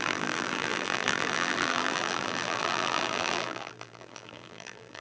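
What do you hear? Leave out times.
OO-gauge electric model train running along the track: a small motor whirring and the wheels rattling over the rails and points. The noise breaks off briefly a few times.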